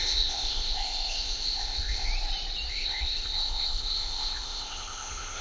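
Rainforest ambience: a steady, high insect drone with scattered bird chirps and trilling calls over it.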